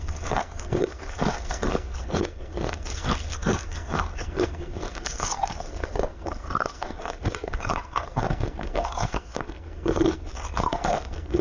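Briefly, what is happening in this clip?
Close-up crunching and chewing of hard, sugary amber candy chunks.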